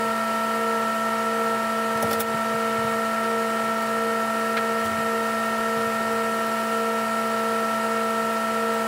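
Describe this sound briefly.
Steady electrical hum made of several fixed tones, one of them pulsing faintly and regularly.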